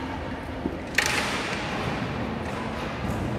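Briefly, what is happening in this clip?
Carrom striker shot into the coins: a sudden clack.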